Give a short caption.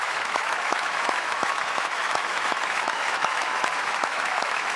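A large outdoor audience applauding steadily at a graduation ceremony, many hands clapping at once, with faint calls and cheers mixed in.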